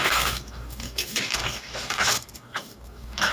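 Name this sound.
bangles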